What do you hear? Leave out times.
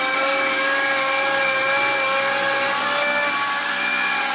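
Hubsan Lynx H101B micro RC helicopter's electric motors and rotor blades whining as it spools up and hovers.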